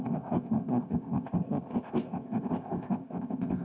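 A coin scraping the silver coating off the bonus spot of a paper lottery scratch ticket, in quick, even strokes about four a second.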